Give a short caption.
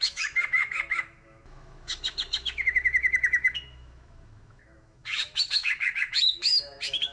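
Caged male greater green leafbird (cucak ijo) singing in repeated long rolling bouts of rapid, harsh, sharp sweeping notes.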